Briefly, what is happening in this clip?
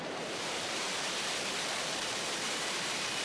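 F-35B fighter's jet engine.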